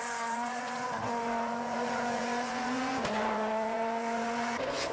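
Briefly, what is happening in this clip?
World Rally Cars at racing speed, passing one after another in a run of short clips. Each engine note climbs through the gears and falls away as the car brakes for a corner.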